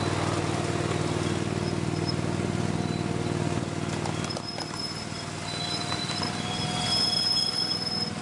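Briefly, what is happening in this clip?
Ride-on miniature train running along its track: the locomotive's motor hums steadily while the wheels clatter over the rails, with high-pitched wheel squeals coming and going.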